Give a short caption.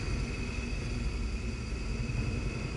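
Heckert CNC machining centre running: a steady mechanical hum over a low rumble, with a constant high whine from the spindle and axis drives as the large disc cutter is moved into position under the cylinder head.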